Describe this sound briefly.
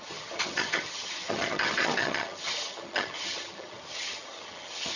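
Duster and chalk working on a blackboard.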